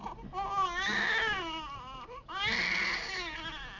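Newborn baby crying in two long, wavering wails, the first starting about half a second in and the second at about two and a half seconds.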